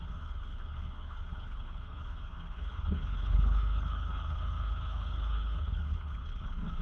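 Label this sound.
truck engine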